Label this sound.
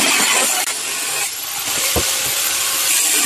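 angle grinder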